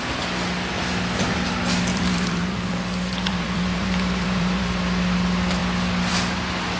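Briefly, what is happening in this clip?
Steady hum and hiss of running grow-room fans, with a low steady tone throughout.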